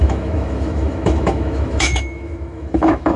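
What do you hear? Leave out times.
Metal hand tools and loose engine parts clinking and knocking against the MBK 51 moped engine's crankcase on the workbench as it is taken apart. There are a few sharp clicks.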